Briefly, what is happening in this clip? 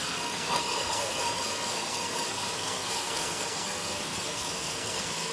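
Portable band sawmill running, its blade cutting steadily lengthwise through a large joar log.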